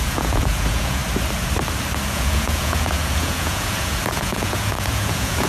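Rain falling on a surface: a steady hiss with scattered sharp drops splashing close by. It cuts off suddenly just before the end, and a fainter, even hiss follows.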